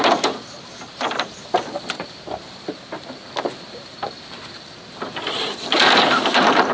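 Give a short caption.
Bamboo slats and poles knocking, rattling and creaking against a bamboo roof frame as they are handled and laid in place, in irregular clusters with short pauses.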